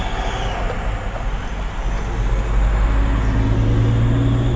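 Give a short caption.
Motor vehicles running outside the van.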